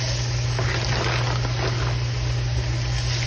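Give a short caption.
Hogfish strips frying in hot grease: a steady sizzle with scattered small crackles. A steady low hum runs underneath.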